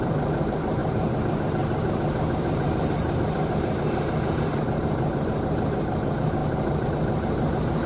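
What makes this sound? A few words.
car interior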